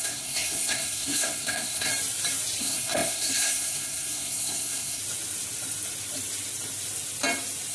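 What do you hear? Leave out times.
Chopped onions frying in hot oil in a metal pot, a steady sizzle.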